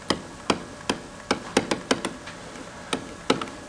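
A stylus tapping against a tablet surface while handwriting: a string of faint, sharp, irregular ticks, about three a second.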